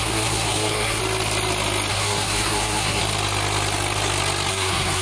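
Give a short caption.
Swaraj 744 XT tractor's three-cylinder diesel engine running steadily under heavy load, pulling a fully loaded trolley up a sandy slope.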